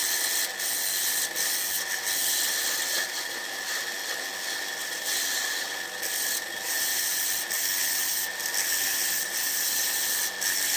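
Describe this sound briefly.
A gouge cutting the inside of a spinning jacaranda bowl on a wood lathe: a continuous hiss of shavings being cut, broken by frequent short catches and gaps as the tool moves across the wood. A steady high whine from the running lathe sits underneath.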